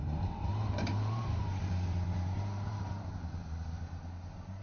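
Lynx 550 snowmobile's two-stroke engine revving up as it pulls away, with a whine that rises and wavers, then fading steadily as it drives off. A sharp click sounds about half a second in.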